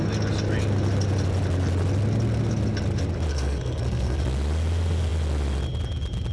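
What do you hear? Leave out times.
Race car engine pulling away and accelerating through the gears, its pitch climbing and dropping at each shift.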